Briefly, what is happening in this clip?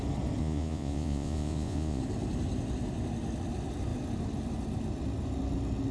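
Diesel engine of heavy earthmoving equipment running steadily at work, its low drone shifting slightly in pitch now and then.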